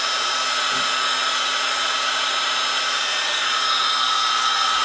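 Electric heat gun running steadily: a fan hiss with a faint steady whine. It is held on painted sheet metal to heat and soften the old paint for stripping.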